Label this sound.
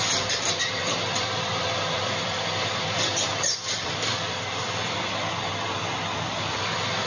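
vacuum cleaner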